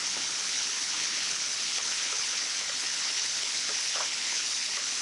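Beef and mushrooms frying in sesame oil in a non-stick pan: a steady sizzling hiss with small scattered pops and ticks as chopsticks spread freshly added enoki mushrooms among the browned meat.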